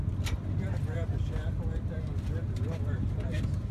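People talking over a steady low rumble, with a few sharp clicks, the clearest about half a second in.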